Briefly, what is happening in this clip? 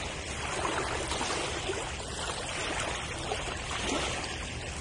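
Sea surf.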